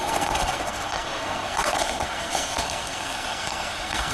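Rigid plastic lid of a self-heating hot pot being pried off with a chopstick: a series of sharp plastic clicks and snaps. They cluster about two seconds in, the loudest comes near three seconds, and two more follow near the end as the lid comes free.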